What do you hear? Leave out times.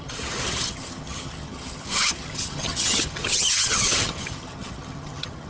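Rasping, rubbing handling noise as an angler winds in a hooked fish on a feeder rod and reel.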